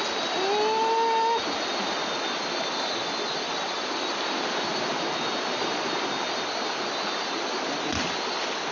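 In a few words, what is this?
river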